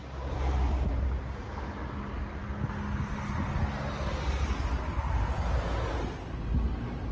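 Road traffic going by, with cars passing, over a heavy low rumble of wind on the microphone.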